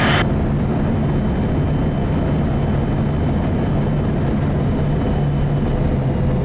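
Quest Kodiak's turboprop engine and propeller droning steadily on a slow final approach, with a hiss of air; a brighter hiss cuts off sharply just under half a second in.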